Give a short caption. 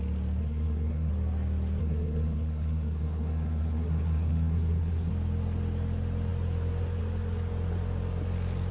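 Off-road vehicle engine running at a steady speed.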